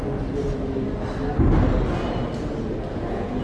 hotel carlton hall dentrée
enregisté sur ares bb le 13 fevrier 2010
Cannes, France